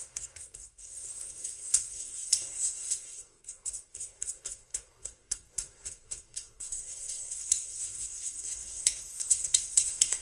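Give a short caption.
Wire balloon whisk beating a thick, melting cheese mixture in a stainless steel pot, the wires scraping and clicking against the pot in quick, continuous strokes.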